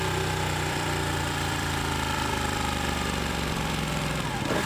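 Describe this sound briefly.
Sport motorcycle engine heard from on board.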